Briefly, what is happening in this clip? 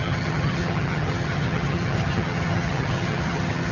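Wooden graphite pencil scratching on drawing paper in many short, irregular sketching strokes, over a steady low hum.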